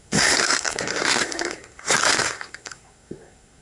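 Clear plastic bags of plastic miniatures crinkling as a hand rummages in a cardboard box: one longer stretch of rustling, then a shorter one about two seconds in. A faint click follows, then it goes quiet.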